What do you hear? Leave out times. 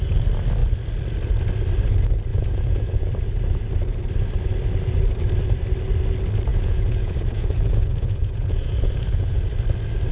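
RC car driving over asphalt, heard from a camera mounted on its body: a loud steady rumble of tyres and chassis vibration, with a faint whine from the motor and gears that swells and fades as it speeds up and slows.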